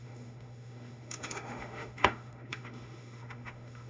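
Small plastic and silicone parts of a taken-apart Fume Infinity disposable vape handled between the fingers: light scratching and rustling, and one sharp click about halfway through. A steady low hum runs underneath.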